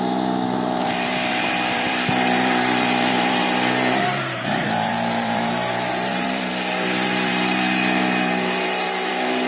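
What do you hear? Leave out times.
Small portable petrol generator engine running at a steady speed.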